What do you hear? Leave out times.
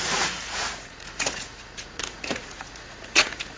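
Rustling and knocking of cardboard sheets and wooden boards being shifted and handled, with irregular clunks.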